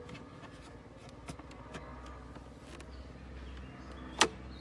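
Mercedes A-Class boot floor panel being lifted by its handle: light plastic clicks and rattles, with one sharp knock near the end, over a low steady rumble.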